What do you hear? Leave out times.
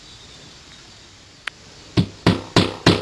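Hammer driving a tack through a fresh goat skin into wooden wall siding.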